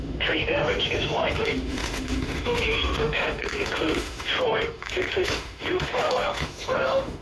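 Automated National Weather Service voice reading a tornado warning through the small speaker of a Midland weather alert radio, with a sharp click about five and a half seconds in.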